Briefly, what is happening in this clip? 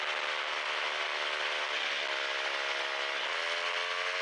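Royal Enfield Bullet's single-cylinder engine running at road speed, its note falling and rising several times as the throttle changes, under heavy wind and road noise.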